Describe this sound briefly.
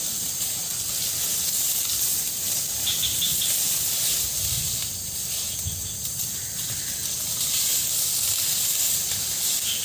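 Cattle grazing in dense leafy undergrowth.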